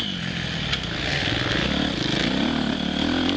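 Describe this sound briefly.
Dirt bike engine revving up and down over and over as it is ridden along a rough trail, with frequent clatter and knocks from the bike over the bumps.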